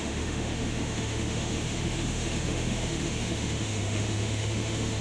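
A small engine running steadily with a low hum, its tone shifting slightly about three and a half seconds in, over a steady hiss.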